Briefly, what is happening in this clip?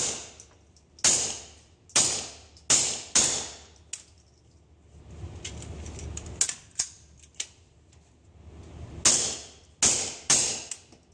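Gunshots at a shooting range.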